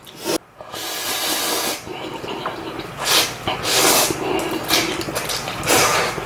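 A person slurping instant ramen noodles in broth: a long slurp about half a second in, then several shorter slurps with quieter eating noise between.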